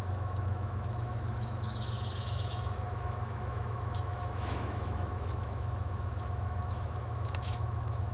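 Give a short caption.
A steady low mechanical hum, like a motor running, with a few faint clicks and rustles over it.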